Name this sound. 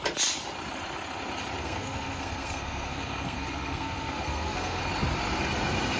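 garbage truck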